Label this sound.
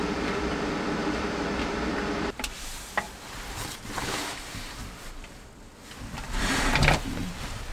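vehicle interior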